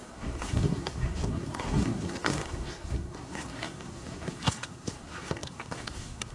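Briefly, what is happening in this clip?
Footsteps of hikers in crampons on rock, wet moss and snow: irregular heavy steps with sharp clicks and scrapes from the spikes.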